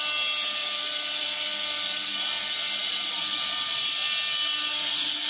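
CNC router spindle running at speed with its bit cutting a groove into a wooden door panel: a steady whine over the hiss of the cut.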